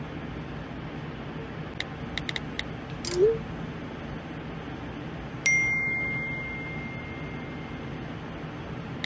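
Smartphone texting sounds: a few quick keyboard taps, a short rising whoosh as a message is sent, then a single bright ding of an incoming message that rings and fades over a couple of seconds. More taps and another send whoosh come near the end, over a steady low hum.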